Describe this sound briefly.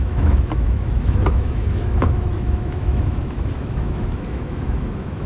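TTC Flexity Outlook streetcar running.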